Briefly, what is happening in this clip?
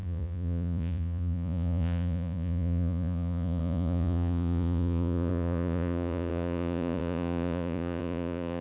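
Car engine on a chassis dyno making a wide-open-throttle pull.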